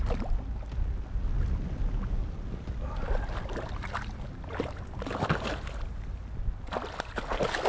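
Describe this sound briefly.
A hooked trout thrashing at the surface close to the bank, making a string of water splashes.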